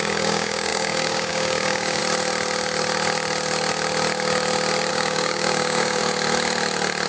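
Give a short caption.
Garden tractor engine running steadily.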